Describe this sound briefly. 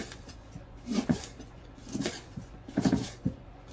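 Kitchen knife slicing wild onion stalks on a wooden cutting board.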